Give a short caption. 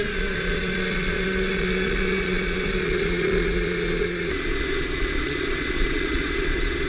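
Electric motor and propeller of a Mini Talon RC plane in flight, a steady whine.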